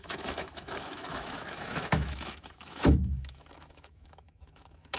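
Plastic bags of bait crinkling and rustling as they are handled on a plastic hull. Two dull thumps come about two and three seconds in, the second the loudest, and there is another short rustle near the end.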